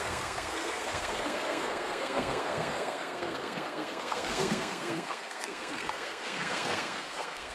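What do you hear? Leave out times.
Open canoe running easy riffles.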